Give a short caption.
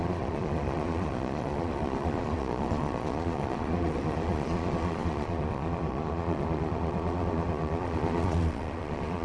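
Tobu 10000 series electric train running at a steady speed, heard on board: a continuous rumble of wheels on rails with a faint steady motor hum.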